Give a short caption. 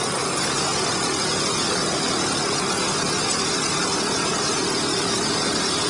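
Boeing B-17 Flying Fortress's Wright R-1820 Cyclone nine-cylinder radial engines running steadily, warming up just after start-up.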